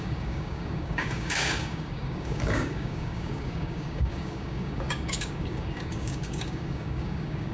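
Light handling of an opened tin of wet cat food and a small bowl on a counter: two short scrapes about one and a half and two and a half seconds in, a dull thump, then a run of small clicks, over a low steady hum.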